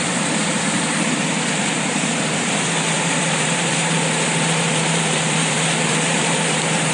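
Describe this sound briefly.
Small micro-hydro water turbine and generator running with a steady hum, over the rush of water pouring out of its outlet channel.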